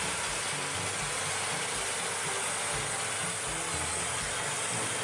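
A McCormick farm tractor's engine running under load as it pulls a reversible plough through a field. A loud, steady hiss lies over the engine, with uneven low pulses beneath it.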